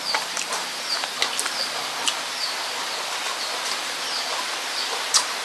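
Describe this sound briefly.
Steady hiss of rain.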